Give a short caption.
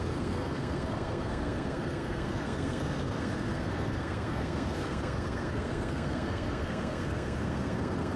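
Jet engines of a Boeing 747 Dreamlifter cargo plane running at a distance: a steady, even rumble and hiss with a faint steady whine.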